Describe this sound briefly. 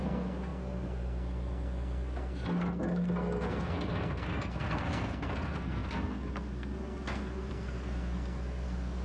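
John Deere 120 excavator's diesel engine running steadily under working load, with repeated spells of clatter and scraping as the bucket digs into dirt, rocks and roots.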